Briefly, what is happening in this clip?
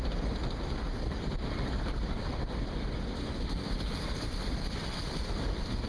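Freight train of loaded covered hopper cars rolling past close by: a steady, unbroken rumble and rush of steel wheels on the rails, mixed with wind noise on the microphone.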